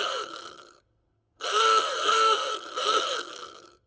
Sound effects > Vehicles
1930 Ford Model A horn, recorded on a Rode iXY at a vintage car display in New Zealand
antique, auto, horn, car, vintage